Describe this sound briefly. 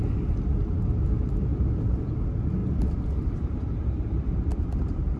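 A car driving.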